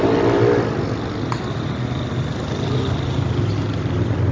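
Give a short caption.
Road traffic: car engines running and passing.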